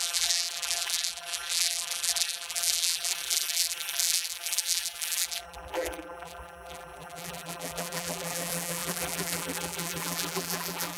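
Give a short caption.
JNR C57-class steam locomotive C57 180 working hard as it pulls away, its exhaust beating fast under a loud hiss of steam from the cylinders.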